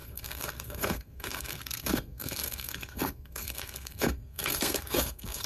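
Creamy clay slime with bingsu beads being squeezed and pressed by hand, giving irregular crunches and bubble pops.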